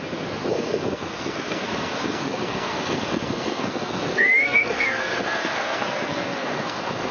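Ocean surf washing in around waders in the shallows, with wind buffeting the microphone. About four and a half seconds in comes one short high-pitched squeal that rises and falls, louder than the surf.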